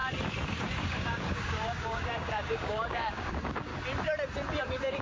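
Motorbike riding at speed: steady engine and road noise with wind rushing over the microphone, under a man's voice.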